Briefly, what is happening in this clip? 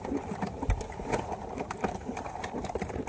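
Plastic chip bag crinkling as it is tipped up to the mouth for the last Takis, with faint crunching of the rolled tortilla chips; a quiet, irregular run of small crackles and clicks.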